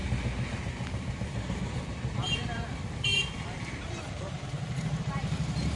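A motor vehicle engine running steadily close by, with a fast even low pulse. Two short high-pitched sounds cut in over it a little past the middle.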